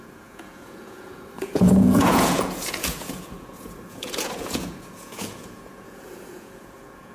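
Used shoes put into a cardboard box: a loud thump and rustle about two seconds in as a pair lands in the box, then softer rustling of shoes against the cardboard and a light knock about five seconds in.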